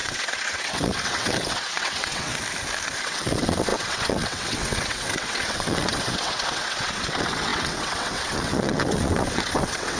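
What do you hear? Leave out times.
Skis sliding and scraping over snow on a fast downhill run, with wind noise on the microphone.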